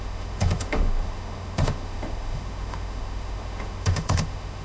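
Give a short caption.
Computer keyboard keys pressed a few at a time: single sharp clicks spread unevenly, some in quick pairs, over a faint low steady hum.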